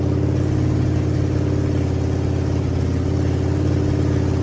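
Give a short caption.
Carbureted Harley-Davidson Evolution V-twin of a 1994 Heritage Softail Nostalgia running at a steady idle through Samson exhaust pipes, its pitch shifting slightly now and then.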